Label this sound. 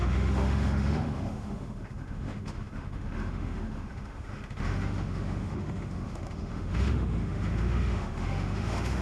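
truck engine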